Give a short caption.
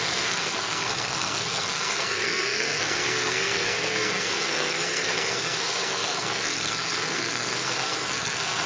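Several demolition derby cars from the 1980s class running and revving hard together as they drive at each other in the arena, engine pitches rising and falling over one another throughout.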